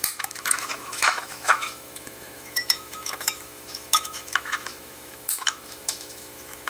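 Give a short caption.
Nail clippers snipping the excess coil wire leads off the posts of a rebuildable dripping atomizer: a scatter of sharp metallic clicks and small clinks, about five of them louder than the rest.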